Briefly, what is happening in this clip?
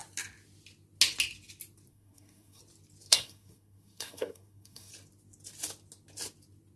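Clear pink slime being poked, pressed and spread by hand, giving irregular wet clicks and pops.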